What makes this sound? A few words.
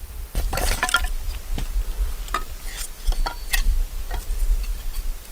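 kindling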